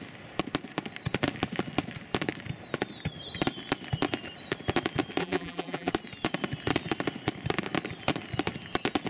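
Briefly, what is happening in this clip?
Fireworks display: a dense, continuous barrage of bangs and crackling from shell bursts.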